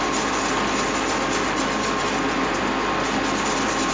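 Steady whir and hum of an induction cooktop's cooling fan, with a faint crackling sizzle from the paratha on the hot tawa as oil is spread over it.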